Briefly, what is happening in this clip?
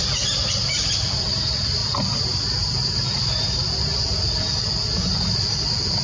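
Steady high-pitched drone of forest insects.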